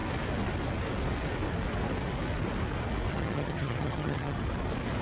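Open-cockpit Phoenix R1 kit car at speed, its Yamaha R1 inline-four motorcycle engine running under a dense noise of wind and road rush at a steady level.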